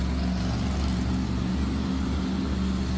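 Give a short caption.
Monster truck engine running loud and revving up and down.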